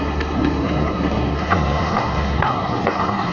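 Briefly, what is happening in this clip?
Construction site noise.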